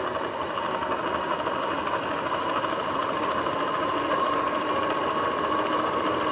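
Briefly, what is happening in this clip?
Sur-Ron X electric dirt bike under way.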